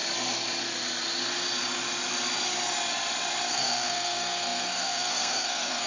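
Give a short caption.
HobbyKing HK-450 electric RC helicopter spooling up.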